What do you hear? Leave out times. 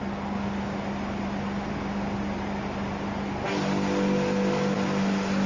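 LogRipper-300 scragg mill running, its electric motor and rip saws giving a steady hum as a log feeds through the saw head.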